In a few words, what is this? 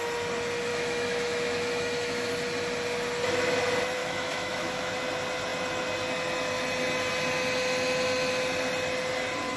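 inverter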